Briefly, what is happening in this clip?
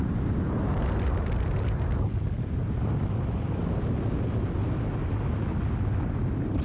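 Wind rushing hard over the microphone of a motorcycle riding at road speed, with the bike's running and tyre noise underneath, in a strong crosswind carrying sand off a dry lake bed.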